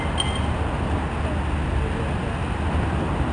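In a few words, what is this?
crowbar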